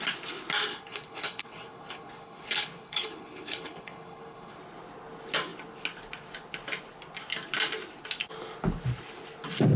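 Rotary tubing cutter being worked back and forth around a thin brass drain overflow pipe: irregular metallic clicks and scrapes as the cutting wheel scores through. A heavier knock comes near the end, as the cut piece or the tool is set down.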